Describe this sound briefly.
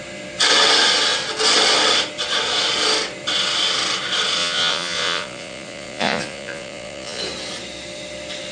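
Wood lathe running with a faint steady hum while a hand-held turning tool cuts into the spinning wooden workpiece in several bouts of rasping scraping.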